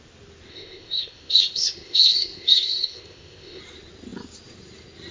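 A small bird chirping: a quick run of about five short, high chirps between one and two and a half seconds in, against otherwise quiet surroundings.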